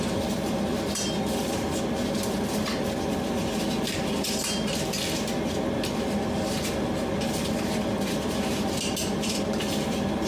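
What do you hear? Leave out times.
Scattered light clicks and clatters of bamboo skewers and food against a bowl and a cutting board as pieces of meat are threaded onto skewers, over a steady hum.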